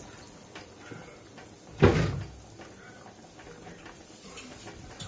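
A single dull thump about two seconds in, with a few light clicks around it, over the faint bubbling of chana dal boiling in an open pressure cooker.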